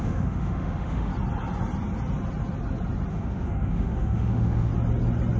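Road and engine noise heard inside a car cabin at highway speed: a steady low rumble, joined about four seconds in by a steady low hum.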